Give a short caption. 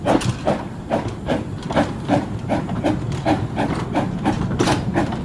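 Steam locomotive working hard.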